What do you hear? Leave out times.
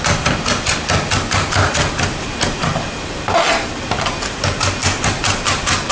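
Chef's knife chopping tomato on a plastic cutting board.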